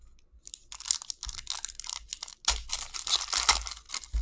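Foil trading-card pack being torn open and crinkled by hand: dense crackling of the foil wrapper in two long stretches, starting about a second in.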